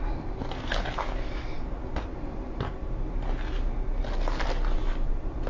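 A spoon stirring dry flour in a plastic mixing bowl: faint, irregular scraping with scattered light clicks.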